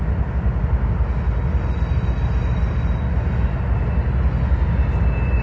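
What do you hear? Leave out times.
Norfolk Southern diesel locomotives approaching at low speed, a steady low engine rumble that grows slightly louder as they near.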